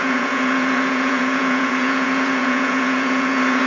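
Steady hum with a faint even hiss under it: the background noise of the recording while nobody speaks.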